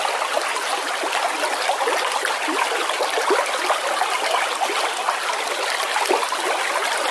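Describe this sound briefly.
Shallow river flowing over and around rocks: a steady rush of water with many small splashes throughout.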